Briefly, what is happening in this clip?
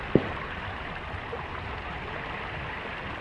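Water trickling and gurgling among rocks at a pond's edge, with a murmur of distant voices.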